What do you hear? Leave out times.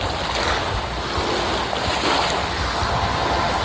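Wind buffeting the microphone in uneven gusts over the wash of open water.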